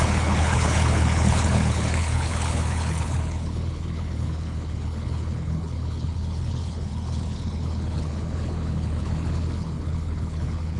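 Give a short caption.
Tohatsu four-stroke outboard motor running steadily as the skiff moves along.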